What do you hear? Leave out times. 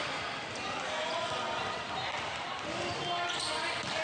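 Several people talking and calling out in an echoing sports hall, with a few sharp volleyball impacts now and then.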